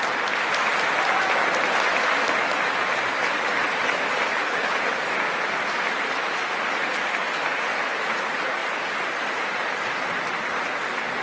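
Sustained applause from a large audience: many hands clapping in a dense, steady wash that eases slightly toward the end.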